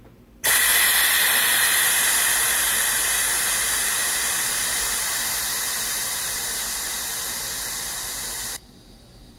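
Steam hissing out of the Instant Pot Max's automatic lid release valve as the cooker vents its pressure. The hiss starts suddenly about half a second in, slowly eases off, and cuts off sharply about eight and a half seconds in.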